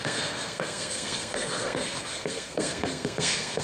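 Chalk tapping and scratching on a blackboard as words are written: a quick, irregular run of faint taps.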